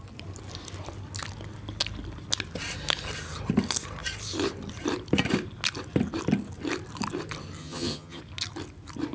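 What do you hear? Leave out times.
Close-miked eating sounds of people biting and chewing bhature (puffed fried bread) dipped in chickpea curry, with many irregular sharp mouth clicks and wet chewing throughout.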